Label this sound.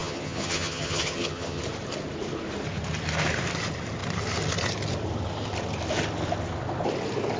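water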